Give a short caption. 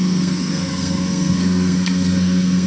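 Boat engine running steadily with a low, even hum.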